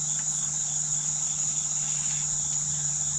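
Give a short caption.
Insects singing steadily from the wooded shore, a continuous high trill with a faster pulsing note beneath it, over a low steady hum.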